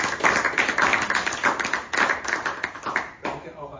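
Applause from a small audience, a dense patter of many hands clapping that stops about three and a half seconds in.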